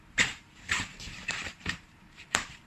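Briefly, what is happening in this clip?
Nylon cat play tunnel rustling in short, irregular bursts as a cat moves and paws at a feather wand toy inside it.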